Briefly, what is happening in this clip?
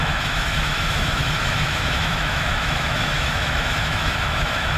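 Loud, steady rush of freefall wind buffeting a skydiver's helmet-mounted camera microphone.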